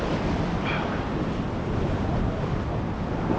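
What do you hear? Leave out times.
Sea swell breaking and washing white against a rock ledge, with wind on the microphone.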